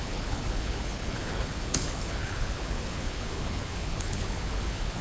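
Occasional computer mouse clicks, a handful of isolated sharp clicks spaced a second or two apart, over a steady recording hiss and low hum.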